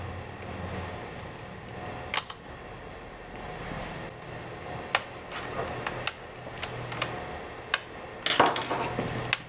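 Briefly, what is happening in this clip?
Irregular clicks, taps and scrapes of hand work on a Toshiba Satellite laptop's plastic bottom case: a hand screwdriver turning small case screws and parts being fitted into the underside bays.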